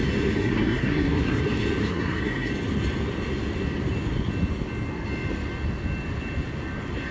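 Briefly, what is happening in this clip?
Rear cars of a long mixed freight train rolling past on the rails and receding, a steady rumble that slowly fades. A few thin, steady high tones ring over the rumble.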